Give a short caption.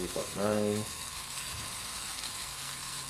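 A powered-up ionocraft lifter's high-voltage corona discharge makes a steady hiss over a faint low hum.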